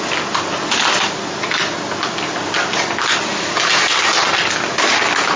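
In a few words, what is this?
paper wrapping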